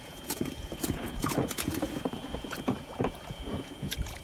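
Irregular hollow knocks and clicks in a small boat, more than a dozen spread unevenly over a few seconds, with one louder knock about three seconds in.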